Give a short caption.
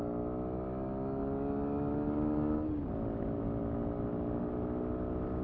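Sinnis Terrain 125's single-cylinder engine, fitted with an aftermarket Toro exhaust, accelerating through the gears.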